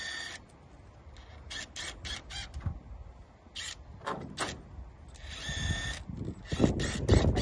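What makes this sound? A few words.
cordless drill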